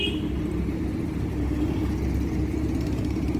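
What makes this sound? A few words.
traffic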